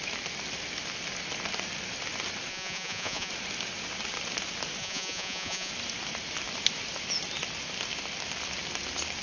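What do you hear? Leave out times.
Steady rain falling, with many individual drops ticking on a surface.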